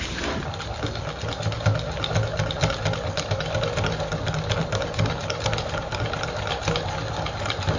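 Wire balloon whisk beating soft butter, sugar and egg in a glass bowl, its wires ticking quickly and evenly against the glass. The egg is being worked into the butter until fully combined, for an almond cream filling.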